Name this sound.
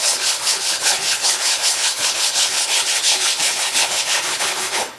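sanding block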